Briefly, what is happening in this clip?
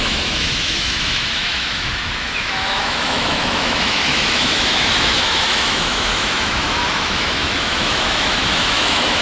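Street ambience of passing traffic: a steady rushing hiss that swells and fades several times as vehicles go by on a wet, slushy road.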